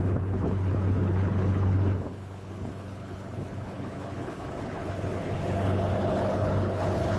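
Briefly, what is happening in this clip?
Engine of a 140-horsepower Sea Ray ski boat running under way, with wind on the microphone and water rushing past the hull.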